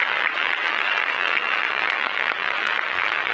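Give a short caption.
Applause from a crowd: many people clapping steadily.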